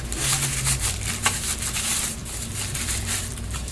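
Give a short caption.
Gift wrapping crinkling in irregular rustles as a wrapped present is pulled open by hand.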